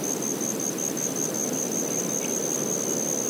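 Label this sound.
insect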